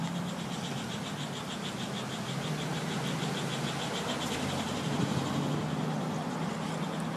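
Road and engine noise heard from inside a moving car, with a steady low hum and a fast, high-pitched pulsing running through it.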